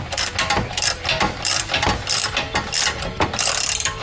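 Hand ratchet wrench clicking as it backs out the spreader bolt on a VW MK7 GTI front strut knuckle, in irregular strokes with quicker runs of clicks.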